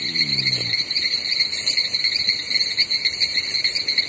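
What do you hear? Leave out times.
A steady chorus of insects trilling at a high pitch without a break.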